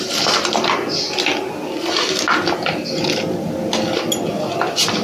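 Chopped onion pieces dropped by hand into a plastic bowl of boiled cauliflower and capsicum: scattered soft taps and clicks, with one sharper click about two and a half seconds in.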